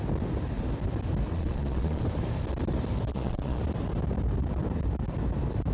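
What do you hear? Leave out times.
A car driving, heard from inside the cabin: a steady low rumble of engine and tyres on a wet road, with a hiss that swells and fades.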